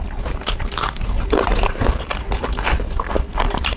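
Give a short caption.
Close-up eating sounds: irregular crunching bites and chewing of crumb-fried snacks and raw green chillies.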